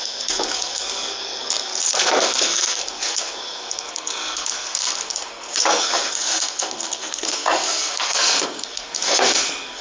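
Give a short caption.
Scattered plastic clicks, knocks and rustling from handling an X-Shot toy foam-dart shotgun, with the phone rubbing against clothing. A pair of sharper clicks comes close together late on.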